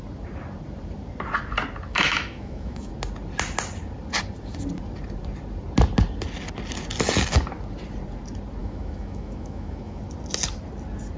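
Light clicks and taps of plastic toy-kitchen parts and a paper sticker sheet being handled, with two sharp clicks about five and a half seconds in. Then a paper sticker is peeled off its backing sheet with a short tearing sound, followed by one more click near the end.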